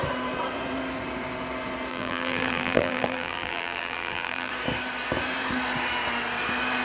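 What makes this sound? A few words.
hand mixer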